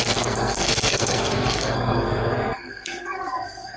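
Computer power-supply cooling fan running steadily with a low whir and hum, freshly cleaned and lubricated and spinning smoothly. The sound drops away suddenly a little under three seconds in, and a single faint click follows.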